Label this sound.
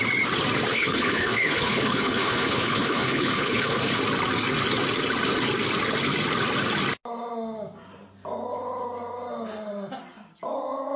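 dog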